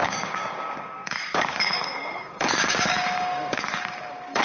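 A string of handgun shots at round steel plate targets, fired in irregular bursts. Hits on the steel ring on with a clear metallic tone after the shots.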